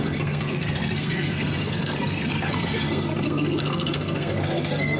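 Steady low hum of an idling boat engine, even and unchanging, over a light background noise.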